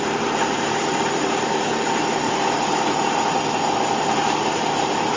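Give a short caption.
Hydraulic silage baler's motor and hydraulic pump running steadily with a held whine.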